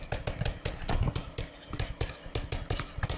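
Stylus tapping and scratching on a tablet screen as words are handwritten: irregular sharp clicks, several a second.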